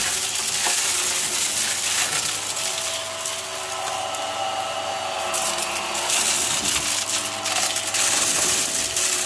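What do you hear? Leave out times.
Hart stick vacuum running with a steady motor hum while sucking up sequins, confetti and balloon scraps from carpet, the hard little pieces rattling and crackling through the nozzle and into the dust cup.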